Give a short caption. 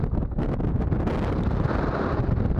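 Airflow buffeting the camera microphone during a tandem paraglider flight: loud, gusting wind rush that swells and fades.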